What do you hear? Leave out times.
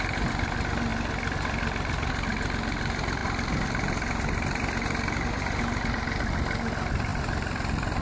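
An engine running steadily throughout, with voices in the background.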